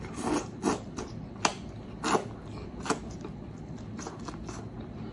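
Close-up chewing of battered, deep-fried crab, with about eight sharp crunches spread unevenly through the middle. Near the end a loud, appreciative "mmm" that rises and then falls in pitch.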